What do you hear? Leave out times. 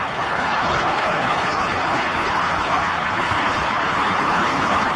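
Jet engines of a Boeing 747-400 airliner on final approach, a steady loud rush.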